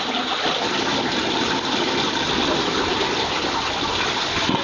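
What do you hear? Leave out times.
Water splashing and pouring as a metal pan and bowl are rinsed out.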